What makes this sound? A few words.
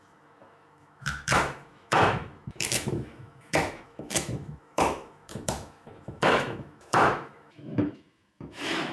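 knife chopping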